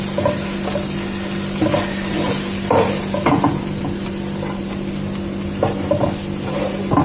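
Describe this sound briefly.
Wooden spatula scraping and knocking in a nonstick kadai as cooked okra and onion are scooped out.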